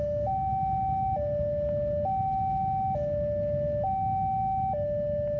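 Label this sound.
crossing alarm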